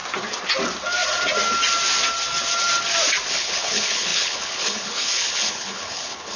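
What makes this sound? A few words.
sheep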